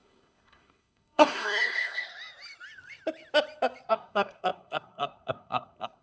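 Laughter that bursts out suddenly and high-pitched about a second in, then runs on as a fading string of short rhythmic laughs, about three or four a second.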